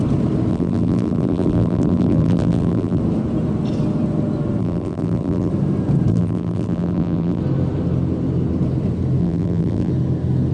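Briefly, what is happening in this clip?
Steady rumble of a moving car heard from inside the cabin: engine hum and road noise.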